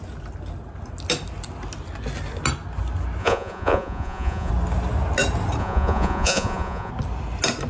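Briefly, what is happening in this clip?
Metal spoon and fork clicking and scraping against a plate in dozens of sharp, separate clinks while someone eats, with chewing between them.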